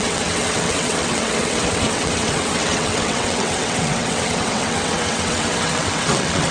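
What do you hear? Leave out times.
Pipe recycling machinery running: belt conveyors carrying shredded steel-wire-reinforced pipe, with the shredder and crusher line giving a loud, steady mechanical noise.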